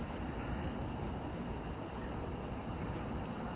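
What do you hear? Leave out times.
Night insects, crickets, trilling in a steady high-pitched chorus.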